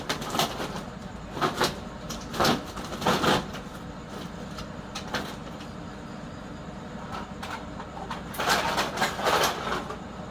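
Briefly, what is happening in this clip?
Computer motherboards knocking and clattering against each other as they are handled and packed into a woven plastic sack, with the sack rustling.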